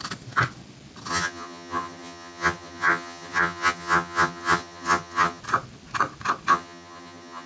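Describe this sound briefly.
A kitchen knife chopping garlic cloves on a plastic cutting board: irregular runs of light, sharp taps.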